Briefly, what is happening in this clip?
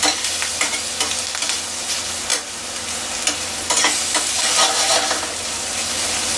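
Diced potatoes and ham frying in stainless steel skillets, a steady sizzle, with frequent sharp clicks and scrapes of a spatula stirring the food and knocking against the pan.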